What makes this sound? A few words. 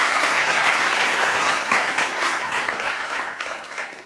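applause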